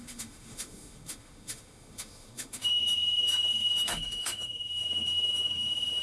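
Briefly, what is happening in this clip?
Tram door-closing warning.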